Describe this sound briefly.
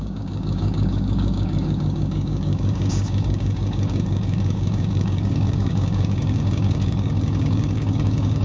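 Chevrolet Camaro V8 with newly fitted long-tube headers firing up.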